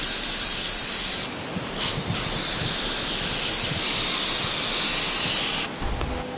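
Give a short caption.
Aerosol spray-paint can hissing as paint is sprayed, in long bursts.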